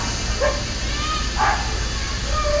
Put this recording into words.
Cicadas sound, Dogs barking, Ecological pool, A small village in the evening